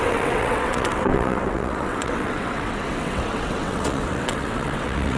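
Fireworks display: a single sharp firework bang about a second in, over a steady background rumble like road traffic.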